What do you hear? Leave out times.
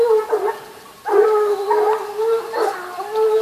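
Hunting dogs baying at a wild boar.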